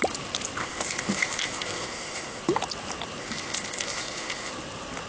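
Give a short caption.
Water poured from a plastic bottle over a handful of fresh mint leaves to rinse them: irregular drips and small splashes, some scattered clicks.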